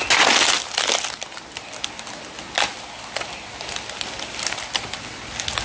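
Dry leaves and undergrowth rustling and crunching, loudest in the first second, then fading to faint scattered crackles, with one sharp click a little under three seconds in.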